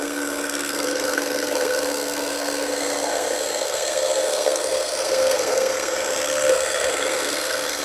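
Roughing gouge cutting a spinning wooden spindle on a wood lathe: a steady rush of wood being sheared off, over the lathe's steady hum.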